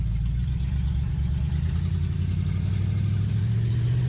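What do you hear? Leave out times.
AMC 290 V8 engine of a 1969 AMC Rebel, heard from inside the cabin as the car pulls away. The engine note rises steadily as the car gathers speed.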